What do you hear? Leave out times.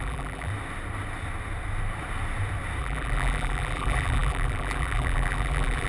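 Rushing airflow over the GoPro camera housing on a ParkZone Radian RC glider in flight: a steady rumbling hiss that slowly grows louder.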